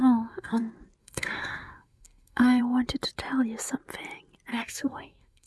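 A woman whispering close to the microphone in short, soft phrases.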